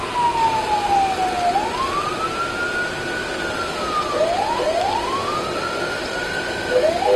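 Ambulance siren heard from inside the ambulance, wailing slowly up and down. It makes one long falling sweep, then rising sweeps that hold at the top, with a couple of short quick yelps between them, over a steady background hum.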